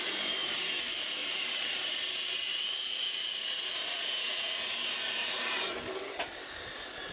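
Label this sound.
chop saw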